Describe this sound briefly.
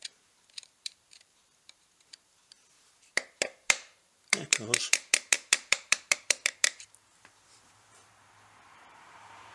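A steel pick picking and tapping at the remains of a sheared Woodruff key in the keyway of a Royal Enfield Bullet's timing-side shaft. It makes sharp metal-on-metal clicks.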